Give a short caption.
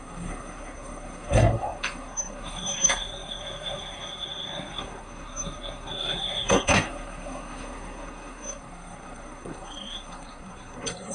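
Backhoe loader working a load of rubble over a steel dump-truck bed, its engine running low and steady.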